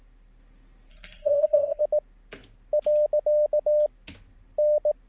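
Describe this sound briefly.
Morse code practice audio: a 600 Hz sidetone keying random characters at 18 wpm.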